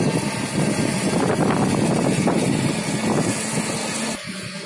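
Rumbling road and wind noise from riding in a cycle rickshaw. It quietens abruptly about four seconds in.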